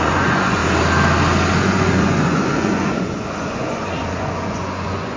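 Garbage compactor truck's diesel engine running as the truck moves along the street, a steady low drone that eases off a little after about three seconds.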